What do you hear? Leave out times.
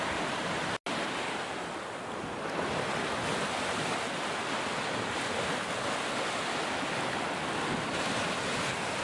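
Ocean surf: small waves breaking and washing up the beach as white foam, a steady rushing wash of noise.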